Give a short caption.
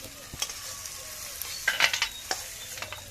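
Metal spatula scraping and stirring cooked cauliflower-and-potato samosa filling in a hot kadai and scooping it onto a steel plate, with clinks of metal on metal and the sizzle of the hot pan.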